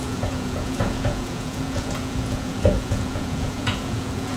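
A knife cutting along the bone through the charred crust of a grilled porterhouse steak on a wooden cutting board: a crackly scraping with a few clicks and taps from the knife and metal tongs, the loudest knock about three seconds in, over a steady low hum.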